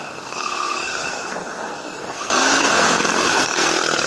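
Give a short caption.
Dirt bike engine running and revving up and down, heard from a camera mounted on the bike as it rides a trail.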